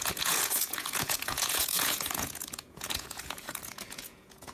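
Foil wrapper of a trading card pack being torn open and crinkled by hand. It is a dense crackle for the first two and a half seconds, then softer scattered crinkles that die away.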